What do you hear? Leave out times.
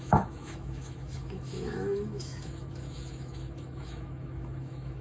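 Handling sounds as a plastic funnel pitcher of thick soap batter is wiped clean with a towel.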